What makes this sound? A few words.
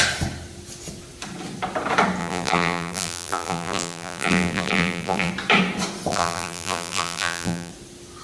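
scraping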